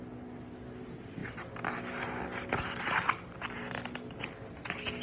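Paper rustling as a page of a large picture book is turned by hand, in a few crinkly bursts starting about a second in and again near the end.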